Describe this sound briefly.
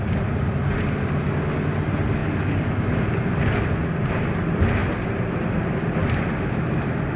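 Interior running noise of a VDL Citea 12 m city bus driving between stops: a steady rumble with a few short knocks and rattles along the way.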